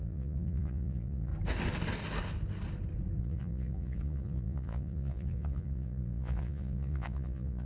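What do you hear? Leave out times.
Wind buffeting the microphone.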